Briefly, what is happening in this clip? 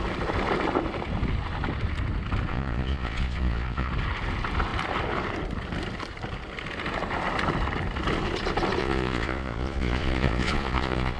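Electric mountain bike being ridden over a rough trail: wind buffeting the microphone over a low tyre rumble, with frequent knocks and rattles from the bike over bumps.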